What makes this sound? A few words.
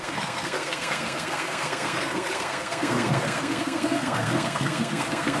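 mixing tank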